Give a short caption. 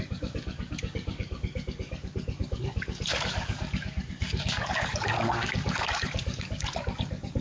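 Pond water splashing and sloshing in short bursts, several times, as a gill net is worked in the water. A steady, evenly pulsing low hum runs underneath.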